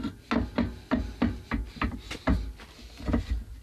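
Metal work table and tilt mechanism of a 2x72 belt grinder being handled and set to an angle: a dozen or so irregular knocks and clicks as the parts are moved and locked.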